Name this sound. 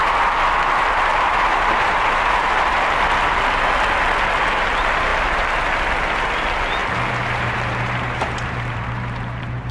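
dog puzzle toy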